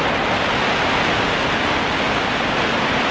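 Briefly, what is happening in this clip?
Steady rushing noise of wind and spinning propellers picked up by the flying multirotor drone's onboard camera microphone, even and unchanging, with a faint low steady hum underneath.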